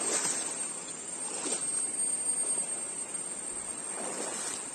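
Swollen, muddy river in flash flood rushing past, a steady rush of water with a few louder splashing surges.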